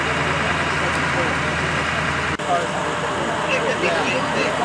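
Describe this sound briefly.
A vehicle engine idling steadily.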